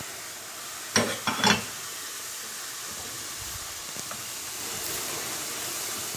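Umaç crumbs of flour and milk sizzling steadily as they fry in hot butter and oil in a steel pot. A few short clatters about half a second in.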